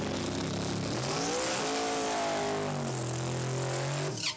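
Chevrolet S-10 drag truck doing a burnout, its engine held at high revs while the rear tyres spin and smoke. The revs climb a little partway through, settle lower, then cut off abruptly near the end.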